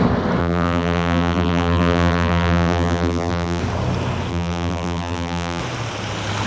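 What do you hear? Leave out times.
Small waves washing up on a sandy shore, with wind rushing on the microphone.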